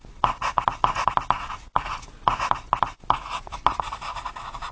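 Pen writing on paper: a run of quick scratchy strokes broken by sharp taps, which stops just before the end.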